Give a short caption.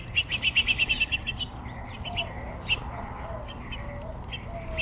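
House finches at a seed feeder: several short bursts of rapid chirping chatter and wing flutter.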